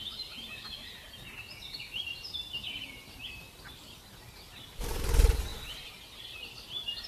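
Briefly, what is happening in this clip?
Spliced wild-bird recordings.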